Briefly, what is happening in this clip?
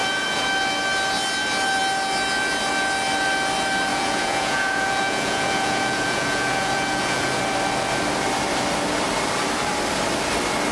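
CNC wood shaper running, its spindles giving a steady multi-tone whine.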